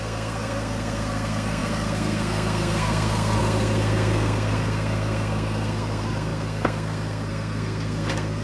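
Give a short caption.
Diesel engines of a Mahindra 475 DI tractor and a JCB 3DX backhoe loader running steadily at idle.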